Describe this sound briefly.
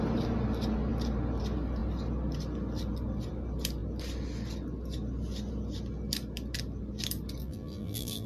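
Small metallic clicks and clinks from a steel worm-drive hose clamp being handled and its screw turned with a screwdriver.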